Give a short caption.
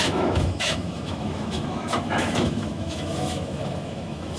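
A mason's steel trowel working cement plaster onto a ceiling: scraping strokes.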